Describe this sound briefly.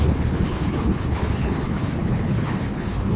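Paint sponge rubbing paint onto the wooden surface of a nightstand, a steady scrubbing noise.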